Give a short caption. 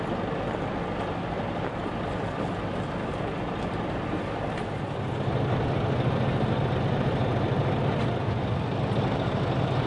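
Fire engine idling steadily.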